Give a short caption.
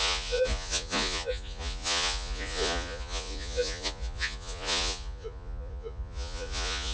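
A bare hand scrabbling through dry leaf litter, roots and loose forest soil, with irregular crunching and rustling: digging by hand for a small metal-detector target.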